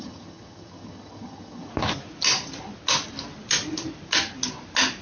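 A soft, wet patty of minced chicken and grated zucchini being slapped from hand to hand to firm it up. A regular smack comes about every two-thirds of a second, starting about two seconds in.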